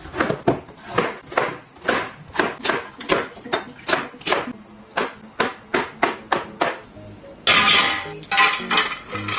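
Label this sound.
knife chopping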